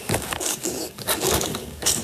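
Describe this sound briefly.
Handling noise from a handheld phone camera being moved about: irregular rubbing and scraping with soft knocks.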